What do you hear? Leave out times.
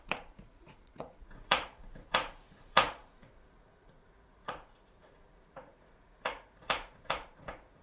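Kitchen knife chopping walnut kernels on a wooden cutting board.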